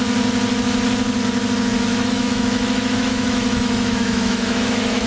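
FPV drone's electric motors and propellers running steadily in flight, a continuous hum at one low pitch with a higher overtone and a hiss of rushing air over it, heard from the camera mounted on the drone.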